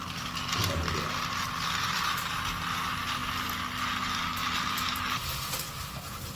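Motorised toy train running along plastic track: a steady mechanical whir.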